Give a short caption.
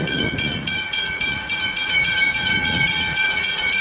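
Westinghouse Hybrid level-crossing bells ringing continuously in rapid, evenly spaced strikes while the boom gates are down. A suburban electric train approaches and rumbles through the crossing.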